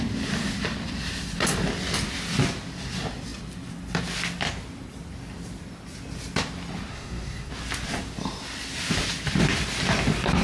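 Rustling and handling noises from clothing being picked up and moved, with about half a dozen sharp clicks and taps scattered through, the loudest about one and a half seconds in and near the end.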